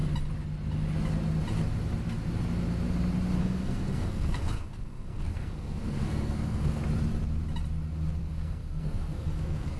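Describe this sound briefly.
Mitsubishi Fuso city bus's diesel engine heard from inside the passenger cabin.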